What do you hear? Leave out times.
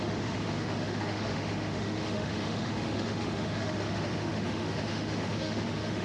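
Sumitomo HA60C asphalt paver's diesel engine running steadily at work.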